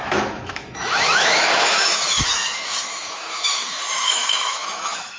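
Evolution 18V cordless circular saw with a multipurpose blade cutting through a wooden board with three nails driven into it. The motor spins up with a rising whine about a second in, cuts for about four seconds, and stops abruptly near the end.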